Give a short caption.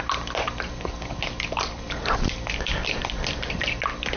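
A metal fork beating eggs and melted vanilla ice cream in a ceramic plate: a continuous run of light, irregular clicks as the tines tap and scrape the plate.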